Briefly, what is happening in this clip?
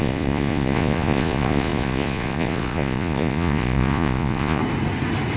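Double-stack intermodal freight train's container well cars rolling past on the rails, wheels rumbling and clacking.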